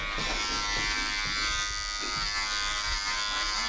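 Electric hair clippers running with a steady buzz while cutting a fade.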